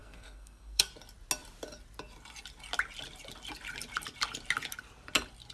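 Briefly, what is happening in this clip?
Metal spoon stirring yeast and sugar into warm water in a glass bowl, clinking and scraping against the glass in quick, irregular strokes.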